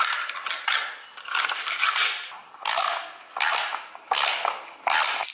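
Screwdriver scraping old paint out of a bolt hole in the ceiling in short, repeated strokes. Near the end a socket ratchet wrench starts clicking rapidly as it turns the nut on the bolt.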